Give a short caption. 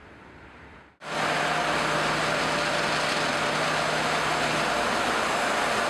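Cars idling at low level.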